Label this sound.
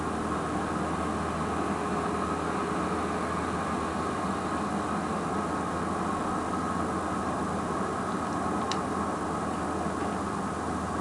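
rumble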